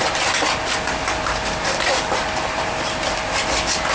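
Wire whisk clicking and scraping against a glass mixing bowl as it cuts lard into flour, in a quick, irregular run of light clicks.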